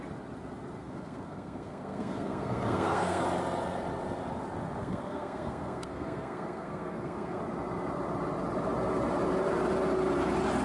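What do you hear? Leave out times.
Heavy diesel trucks driving past on a highway, their engines and tyres making a continuous rumble that swells and fades as each passes.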